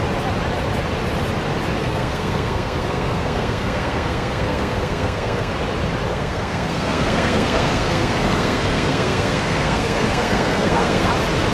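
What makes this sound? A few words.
waterfall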